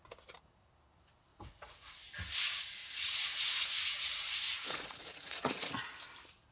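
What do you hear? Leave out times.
Handling noises.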